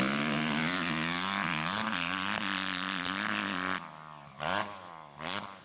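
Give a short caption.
Kawasaki KX250F single-cylinder four-stroke motocross bike revving up and down as it is ridden through corners, its pitch rising and falling with the throttle.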